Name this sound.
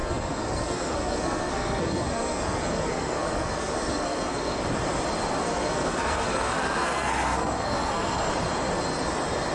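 jet airliner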